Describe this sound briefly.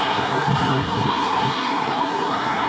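Twin-propeller model transport plane flying past.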